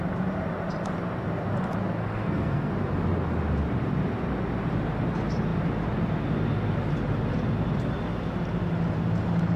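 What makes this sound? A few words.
vehicle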